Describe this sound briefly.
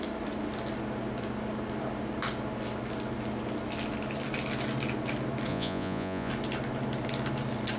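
Clear plastic film packaging and a paper sheet being handled.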